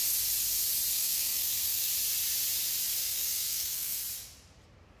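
A loud, steady hiss that fades out about four seconds in.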